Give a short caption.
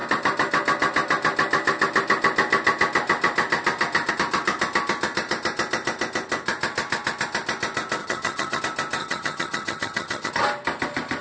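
Excavator-mounted hydraulic breaker hammering into a concrete road in a rapid, even stream of blows.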